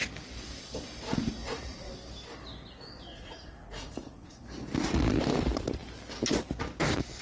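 Puppy playing with a plastic drink bottle on a tiled floor: scattered light knocks early on, a scuffling, rustling stretch about four and a half seconds in, then two sharp clatters of the plastic bottle on the tiles near the end.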